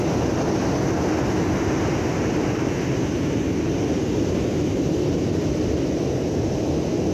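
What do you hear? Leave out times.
Steady roar of rough surf breaking on the beach, with wind buffeting the microphone.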